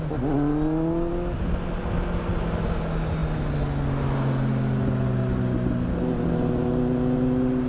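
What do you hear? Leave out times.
Motorcycle engine under way.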